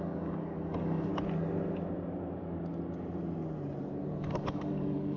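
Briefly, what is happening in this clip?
A small boat motor running steadily with an even hum.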